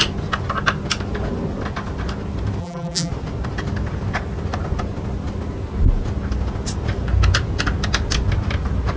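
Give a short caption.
Small screwdriver working screws out of the back of a plastic air conditioner remote control.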